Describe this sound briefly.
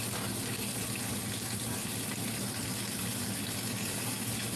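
Fish pieces sizzling steadily in a hot nonstick wok, over a low steady hum.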